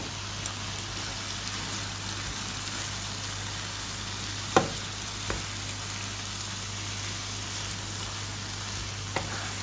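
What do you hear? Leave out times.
Rice and vegetables frying in a pan: a faint steady sizzle over a low hum, with four sharp knocks of a wooden spatula against the pan.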